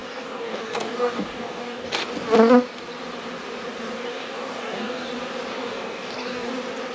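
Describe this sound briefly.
Honeybees buzzing steadily over an open hive.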